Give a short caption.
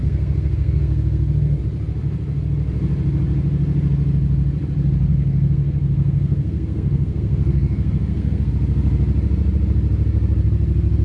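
Yamaha MT-07's 689 cc parallel-twin engine idling steadily through a Black Widow aftermarket exhaust.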